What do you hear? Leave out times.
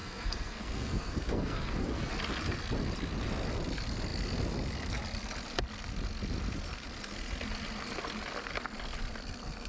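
Mountain bike riding a rough trail: tyre noise and the bike's rattle, with wind rumbling on the microphone.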